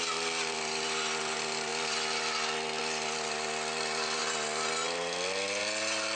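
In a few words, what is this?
chainsaw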